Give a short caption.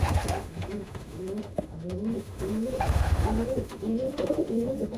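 Racing pigeons cooing, many calls overlapping.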